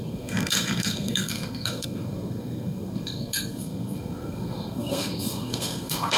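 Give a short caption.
Metal teaspoon clinking against a small glass bowl in quick, irregular strokes while stirring gelatin into milk.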